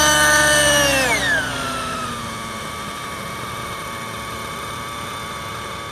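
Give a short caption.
Align T-Rex 600N RC helicopter's nitro glow engine and rotors running at high rpm in flight, a steady high whine whose pitch shifts slightly with throttle and which grows louder as the helicopter comes close.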